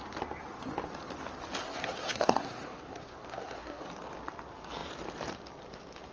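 A rabbit moving about close to the microphone and hopping off over bark mulch and brick: light scattered taps, scrapes and rustles, with a louder cluster of clicks about two seconds in.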